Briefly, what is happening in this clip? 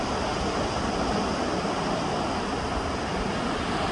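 Wind buffeting the microphone in uneven gusts over the steady rush of ocean surf.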